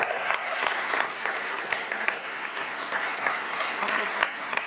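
Audience applauding, with a voice cheering briefly at the start; the clapping thins out near the end.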